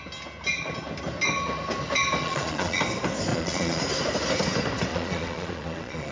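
Metra bi-level commuter train arriving and rolling past close by, its wheels rumbling and clattering louder as the cars go by, with a thin high squeal midway. A bell rings about once every three-quarters of a second over it. The sound cuts off abruptly near the end.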